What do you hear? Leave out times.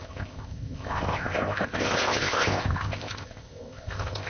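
Hands sweeping and scooping through shallow muddy water, sloshing and splashing in a few bursts with short pauses between.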